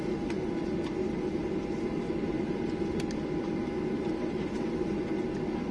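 Cabin noise inside a Boeing 737-800 taxiing: the steady low rumble of its CFM56 turbofans at low thrust and the cabin air, with a faint steady whine above it and a couple of soft clicks.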